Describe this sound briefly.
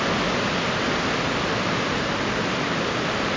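Steady roar of breaking surf heard from the shore, an even wash of noise with no distinct single waves.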